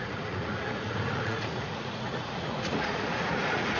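Sydney C-class electric tram no. 29 running along the track towards the listener, a steady rumble with a low hum, growing louder as it nears. Two sharp clicks come about one and a half and three seconds in.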